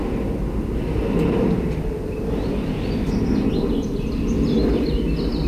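Steady outdoor city background noise heard from a high balcony: a low rumble of distant traffic, with a few faint high chirps in the second half.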